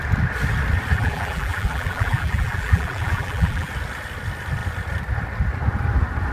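Wind buffeting a phone microphone on a moving bicycle: an uneven low rumble over the steady hiss of tyres rolling on a tarmac lane.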